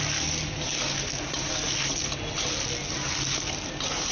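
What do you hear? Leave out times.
Hands kneading raw minced-meat kebab mixture in a steel bowl: faint, soft wet squishing and rustling, with a couple of light clicks.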